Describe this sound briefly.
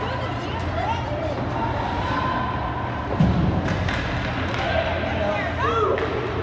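Indistinct shouting and calling voices at an ice hockey game, with scattered knocks and thuds of sticks and puck on the ice and boards.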